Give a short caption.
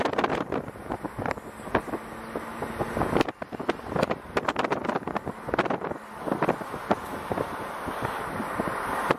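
Road noise heard from inside a moving vehicle.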